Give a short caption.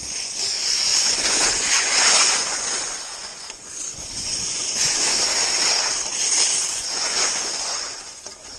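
Skis scraping and carving on packed snow.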